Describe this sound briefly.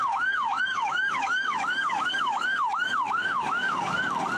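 Emergency vehicle sirens.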